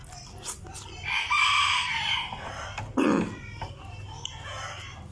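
A rooster crowing, one call of about a second near the middle, followed shortly after by a brief, louder sound that falls in pitch.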